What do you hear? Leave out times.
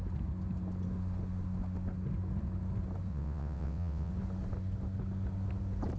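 Honda S2000 roadster's four-cylinder engine running as it drives along with the top down, mixed with wind and road noise coming into the open cabin.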